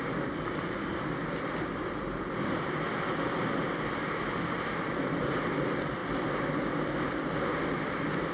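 Steady rush of wind and road noise from a motorcycle riding at speed on an open road.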